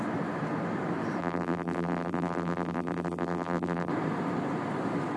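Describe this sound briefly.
Steady cabin noise of a jet airliner in flight: the engines and the airflow over the fuselage make an even drone and rush, with a faint steady hum in it.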